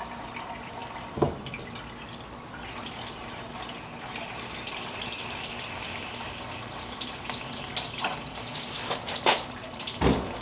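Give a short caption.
Water and coolant pouring and glugging from a plastic camping water jug into a 1934 Ford's radiator filler neck as the cooling system is filled.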